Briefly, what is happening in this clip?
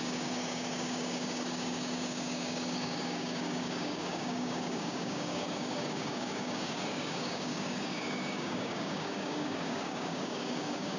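A 3-axis CNC router running while engraving metal: a steady, loud machine noise with a dense hiss over a low hum.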